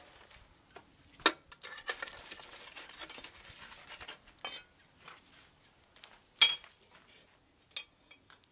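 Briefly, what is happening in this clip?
Sharp metal-on-metal strikes and clinks with a brief ring.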